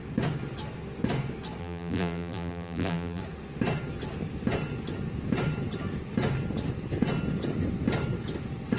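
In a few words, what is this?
pile driver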